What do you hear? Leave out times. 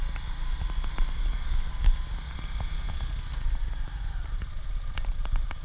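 Boda-boda motorcycle riding over a rough dirt road, recorded on the bike: a steady low rumble of engine, wind and road noise with frequent sharp knocks and rattles as the bike jolts over bumps.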